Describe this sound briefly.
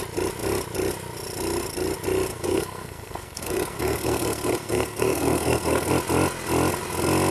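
50cc Panterra dirt bike engine running while being ridden.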